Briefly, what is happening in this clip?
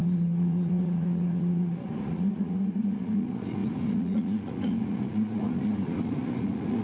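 Engine and airframe noise of a Boeing 777-300ER with GE90-115B engines, heard inside the cabin while taxiing: a steady low hum over a steady rush.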